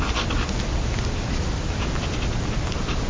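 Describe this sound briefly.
A pen writing on paper: short, irregular scratches of the tip as words are written, over a steady low hum.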